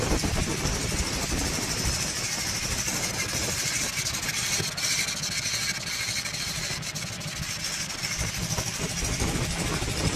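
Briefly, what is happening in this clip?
Kawasaki Vulcan S's 649 cc parallel-twin engine idling steadily.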